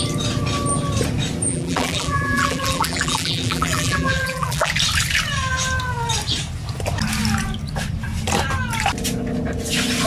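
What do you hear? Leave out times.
Water splashing and sloshing as raw milkfish pieces are washed by hand in a pan. Cats meow several times in short, falling calls, and there are faint high chirps.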